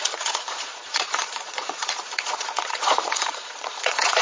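Light, irregular clicks, taps and rustling of a truck door wiring harness and its plastic door jamb connector being handled and fed back into the door jamb, with a sharper tap near the end.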